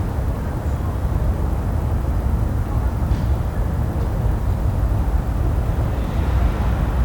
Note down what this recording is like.
sirens testing in Köln, third phase, clear signal, (PCM D50, Primo EM172)